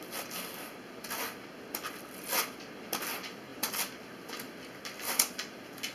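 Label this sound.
hand carders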